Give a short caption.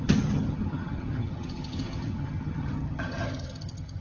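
Electric wire stripping machine running, its geared rollers and blade drawing a thick black cable through and slitting the sheath off the copper core.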